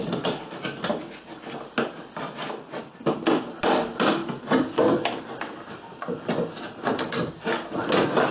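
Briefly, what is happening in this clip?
Plastic clicks, knocks and rattles as a washing machine's control board is pushed down and worked free of its plastic mounting clips.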